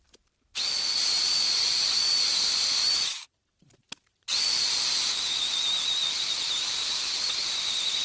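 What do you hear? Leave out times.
Mitsushi electric angle grinder fitted with a chainsaw attachment running at full speed: a loud, steady high whine whose pitch wavers at times.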